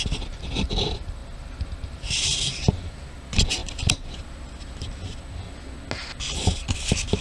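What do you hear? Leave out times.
Hands handling a ribbed pin tray and small padlock parts: short scratchy rubbing sounds, broken by a few sharp clicks.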